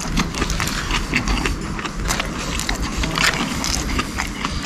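A person chewing a mouthful of crispy breaded schnitzel sub close to the microphone: soft, scattered crunching and smacking clicks.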